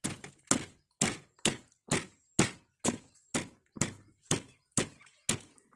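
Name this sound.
mortar and pestle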